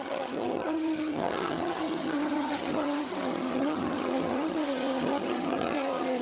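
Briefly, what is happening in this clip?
Historic Porsche 911 rally cars' air-cooled flat-six engines at racing speed, one car after another.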